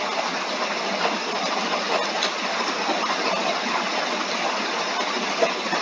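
Steady hiss of recording background noise, with one sharp click about two and a half seconds in and a fainter one near the end.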